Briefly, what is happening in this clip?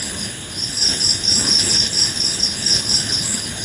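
Insects chirping faintly.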